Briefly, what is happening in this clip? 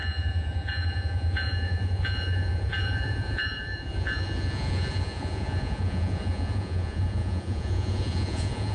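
Commuter rail diesel locomotive arriving at a platform.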